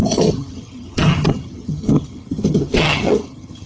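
A handful of separate knocks and thunks, the loudest about a second in, as the cut-off pumpkin lid is handled and set against the pumpkin and table.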